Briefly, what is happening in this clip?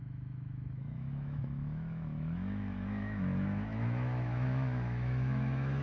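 Enduro dirt bike engine revving hard as the bike fights for grip in deep mud on a climb.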